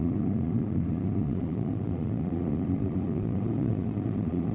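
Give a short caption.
Steady road and engine noise of a car being driven at speed, heard from inside the cabin.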